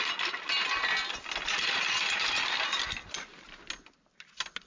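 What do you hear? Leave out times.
Metal frame poles of a portable A-frame duck blind clinking and rattling as they are handled.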